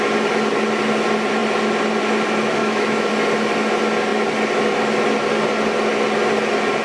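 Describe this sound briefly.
Old metal lathe running steadily, spinning a large disc in its chuck, a constant hum made of several steady tones.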